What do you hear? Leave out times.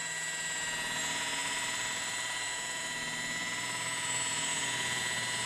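An electric power tool's motor starts and runs steadily at high speed for the whole stretch, a continuous high whine over a buzzing rumble.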